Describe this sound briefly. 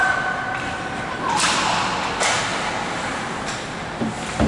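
Ice hockey play: skates scraping on the ice and sticks and puck clacking.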